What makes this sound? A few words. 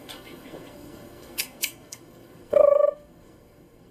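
puppy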